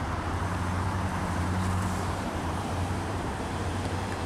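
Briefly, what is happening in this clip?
BNSF mixed freight train, autoracks and boxcars, rolling past with a steady rumble of steel wheels on the rails, blended with road traffic at a nearby intersection.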